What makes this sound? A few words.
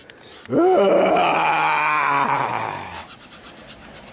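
human voice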